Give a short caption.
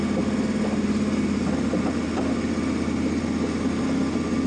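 The paintball tank's vehicle engine idling steadily, heard from inside the tank.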